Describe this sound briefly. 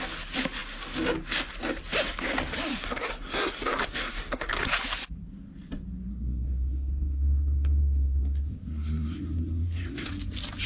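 Hands rubbing and scraping over sheets of sticky vinyl, its paper backing and film-covered aluminium on a bench, with scattered sharp clicks.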